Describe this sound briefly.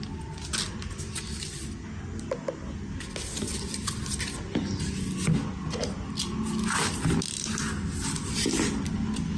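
Packaging being handled and opened: scraping, tearing and crinkling, with scattered sharp clicks and taps.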